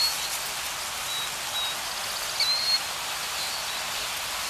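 Steady outdoor nature ambience, an even hiss like wind or rain through trees, with a few faint, short, high bird chirps scattered through it.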